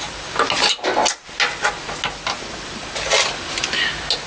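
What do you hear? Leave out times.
Ratchet spanner clicking in short, irregular runs of ticks as it winds off a freshly loosened nut on the air suspension compressor's mounting bracket.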